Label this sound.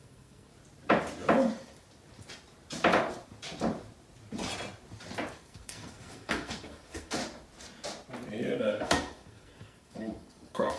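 water dispenser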